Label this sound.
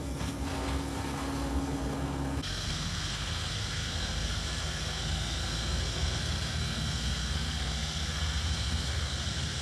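water hose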